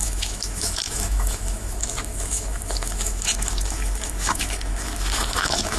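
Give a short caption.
Close-miked chewing of a soft bread bun: small wet mouth clicks and smacks.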